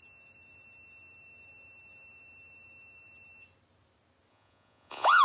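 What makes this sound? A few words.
phone alarm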